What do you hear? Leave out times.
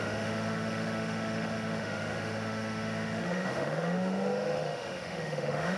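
1999 Lotus Esprit's twin-turbo V8 running with a dead miss: two cylinders are getting no spark, and it doesn't sound great. It idles steadily.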